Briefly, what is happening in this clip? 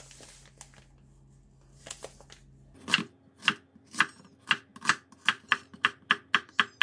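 Kitchen prep on a wooden cutting board.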